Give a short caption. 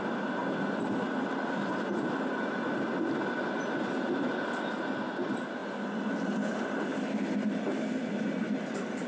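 Passenger train running along the track, heard from inside the carriage: a steady rumble of wheels on rails with a thin, continuous whine above it and occasional light knocks.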